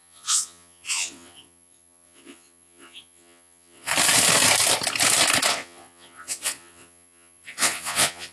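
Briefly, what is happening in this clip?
Crisp Lay's potato chips being bitten and chewed.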